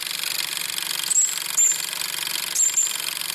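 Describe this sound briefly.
Mamod TE1a model steam traction engine running in steam, its small oscillating cylinder chuffing steadily with a hiss of steam.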